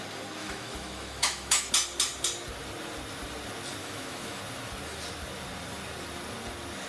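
A spoon tapped about five times in quick succession against the rim of a stainless steel pan after stirring rice, over a steady background hiss.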